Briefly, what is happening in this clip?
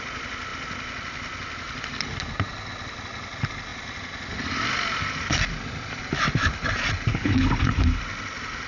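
Riding noise from an Aprilia RSV 1000 R sportbike: wind rush on the microphone with its engine beneath, dying down as the bike slows.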